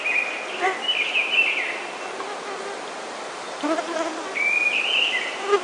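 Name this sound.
mistle thrush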